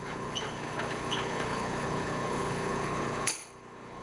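Steady machine hum, then a sharp metallic knock about three and a half seconds in as a drill chuck is knocked loose from the milling machine's spindle. A lighter click follows near the end.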